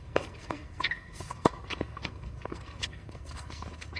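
Tennis ball being struck by racquets and bouncing on a hard court: a string of sharp, irregularly spaced pops, the loudest about one and a half seconds in, with footsteps on the court.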